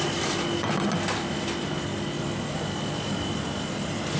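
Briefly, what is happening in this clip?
A chef's knife cutting along an azukihata fish on a plastic cutting board.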